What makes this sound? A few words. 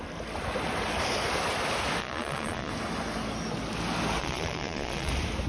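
ocean waves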